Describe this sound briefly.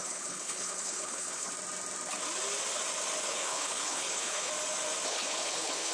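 Small electric motors of a model steelworks crane running.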